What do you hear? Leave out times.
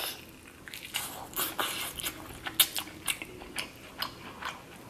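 Close-up biting and chewing of a butter-drenched corn on the cob, with many short sharp clicks as kernels are bitten off the cob.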